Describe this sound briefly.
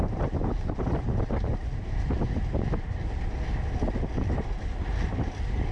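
Wind buffeting the microphone of a camera on a moving fixed-gear bicycle: a steady, loud low rumble, with road noise and frequent small clicks and rattles from the bike.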